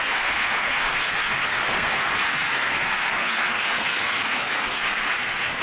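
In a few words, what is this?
applause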